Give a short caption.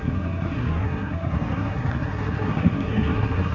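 BMW F 750 GS parallel-twin engine running steadily at low speed through a turn.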